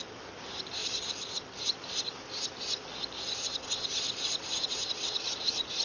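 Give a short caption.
Barn swallow nestlings begging: rapid, high, raspy chittering in irregular bursts with short gaps. It starts abruptly as a parent arrives at the nest to feed them.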